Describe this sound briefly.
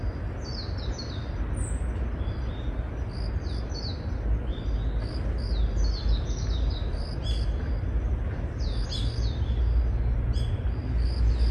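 Small birds chirping steadily, many short high calls overlapping one another, over a low steady rumble of outdoor background noise.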